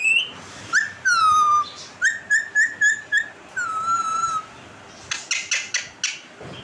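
Pet green parakeet whistling: a string of clear whistles that rise and fall, a quick run of about five short notes, and a few sharp clicks near the middle.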